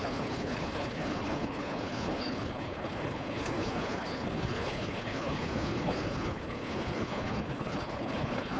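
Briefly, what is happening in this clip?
Double-stack intermodal freight cars rolling past close by: a steady rumble of steel wheels on the rails, with occasional knocks.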